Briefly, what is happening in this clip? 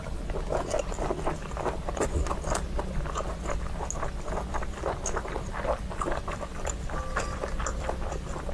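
Close-miked chewing of a mouthful of shellfish meat, many small, irregular wet mouth clicks and bites.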